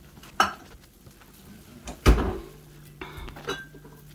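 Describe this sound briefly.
Dishes and cutlery being handled: four separate knocks and clinks.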